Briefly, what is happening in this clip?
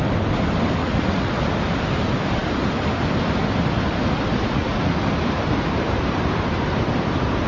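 Fast-flowing river rushing steadily.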